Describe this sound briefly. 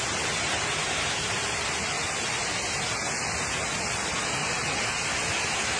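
Floodwater rushing down a street as a steady, even noise.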